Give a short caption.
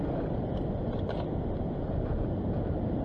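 Steady wind rushing on the microphone over the wash of surf breaking on a rock shelf.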